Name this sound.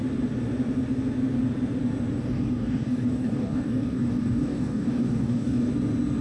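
air cleaner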